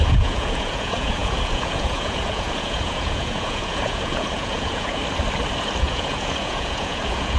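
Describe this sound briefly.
Aquarium filter running: a steady trickle of falling water.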